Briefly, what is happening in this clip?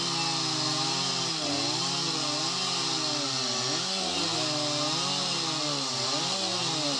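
Two large two-stroke chainsaws running at once, ripping lengthwise along a felled red mahogany log. The engine pitch keeps rising and dipping as the chains bite into and ease out of the wood.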